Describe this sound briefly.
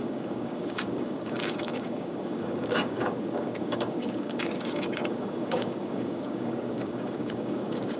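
Tissue paper squares handled and pressed onto sticky contact paper: faint, irregular crinkles and light taps.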